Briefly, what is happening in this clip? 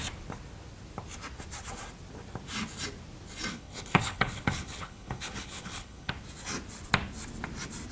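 Chalk writing on a chalkboard: a faint, irregular run of short taps and scratching strokes as the words are written out.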